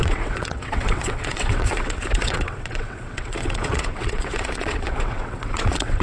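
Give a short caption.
Mountain bike rolling down a rough forest singletrack: tyres crunching over dirt, roots and stones, with the frame and components clattering in many small clicks. Wind rumbles on the microphone throughout.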